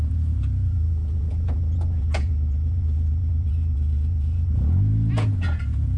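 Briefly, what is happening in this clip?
Off-road side-by-side vehicle's engine running while driving, its pitch rising and falling a few times with the throttle.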